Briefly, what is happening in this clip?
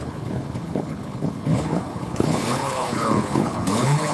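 Trials motorcycle engine running under short throttle blips.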